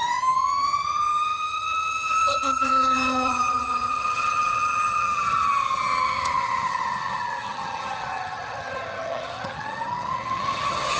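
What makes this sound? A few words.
siren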